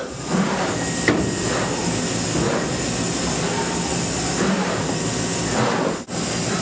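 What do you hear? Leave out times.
Enshu JE60G horizontal machining center running through its motions: the rotary pallet table indexing and the spindle head moving, with a steady mechanical whir and clunks.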